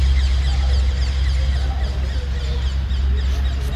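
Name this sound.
birds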